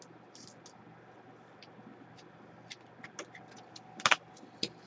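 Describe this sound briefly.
Scattered faint clicks and taps at irregular intervals, a few a little louder, over a low steady hum.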